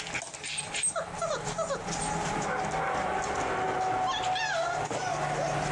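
Rough collie puppies whimpering faintly at play: a quick run of short falling squeaks between a half and one and a half seconds in, then a higher whine a little past the middle. A faint steady hum runs underneath.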